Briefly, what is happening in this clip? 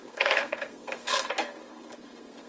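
Wooden tabletop loom being wound by hand: irregular clicking and knocking from the warp beam and its ratchet, with paper rustling as the warp threads wind on with paper between the layers.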